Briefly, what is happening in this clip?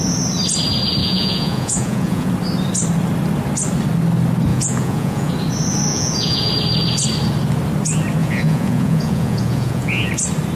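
Birdsong.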